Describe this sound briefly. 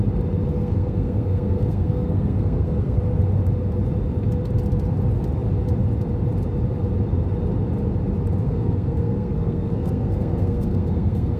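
Jet airliner cabin noise on approach: a steady low rumble of engine and airflow with a faint constant hum, unchanging throughout.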